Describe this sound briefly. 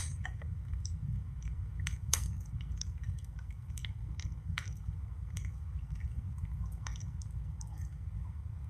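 Brush pile of branch clippings burning, crackling with irregular sharp pops.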